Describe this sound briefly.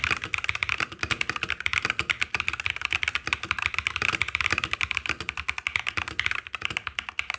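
Fast, continuous typing on an F68 custom mechanical keyboard fitted with stock MMD Panda switches and OEM-profile PBT doubleshot keycaps: a dense run of loud key clacks, made poppy by a tape mod.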